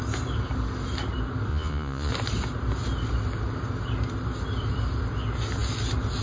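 Steady low rumble with a faint hum, under scattered light clicks and taps from CPVC pipe and fittings being handled.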